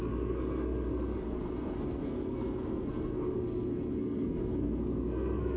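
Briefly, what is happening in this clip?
Ford F-150's 5.0-litre V8 through a Borla ATAK cat-back exhaust, heard right at the tailpipes while driving: a deep, loud exhaust note.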